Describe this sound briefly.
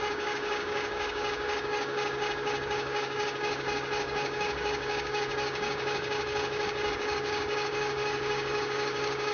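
Electric motor and gearbox of a mast-mounted rotary auger drill running steadily under load as the spiral auger bores into the ground, a steady whine with a fast, even pulse.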